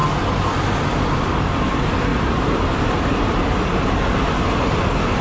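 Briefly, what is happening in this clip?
Steady town street ambience: a low, even rumble of distant road traffic.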